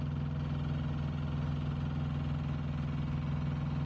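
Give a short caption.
Small on-board engine of a 7¼-inch gauge model Eurostar locomotive running steadily at idle.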